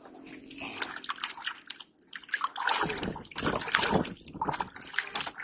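Water splashing and dripping in irregular bursts, busiest about halfway through.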